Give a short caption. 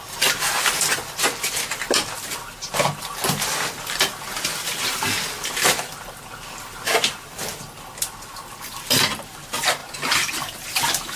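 Hands and a dip net rummaging through wet mud, soggy debris and shallow leftover water: irregular squelches, small splashes and rustles of wet sheeting, with scattered small knocks.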